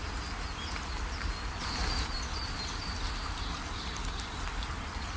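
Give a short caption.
Steady rainfall with a dense patter of drops over a low rumble, and a high chirping that comes and goes.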